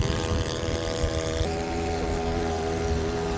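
Small gas outboard motor with a weed-eater-style engine running steadily at speed, pushing a small jon boat. Its drone changes pitch about one and a half seconds in.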